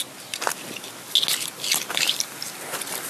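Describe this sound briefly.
Footsteps crunching on dry wood-chip mulch, with several sharp clicks.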